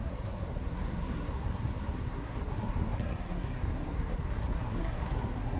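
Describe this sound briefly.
Suzuki Gixxer's single-cylinder engine running at low revs as the bike slows almost to a stop, with city traffic around it. The sound is a steady low rumble.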